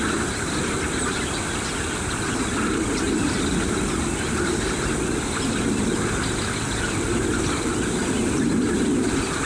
Hlohovec District Slovakia - vtáctvo pri váhu
Slovensko, European Union, March 2013